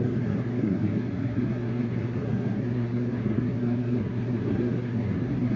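A steady low hum: a constant drone of a few pitched tones over a light hiss, holding level throughout.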